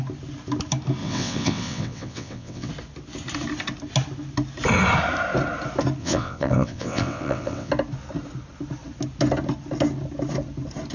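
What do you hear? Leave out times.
Small clicks, scrapes and rattles of a plastic lampholder light fixture being handled and screwed back onto a metal electrical box with a screwdriver, over a steady low hum.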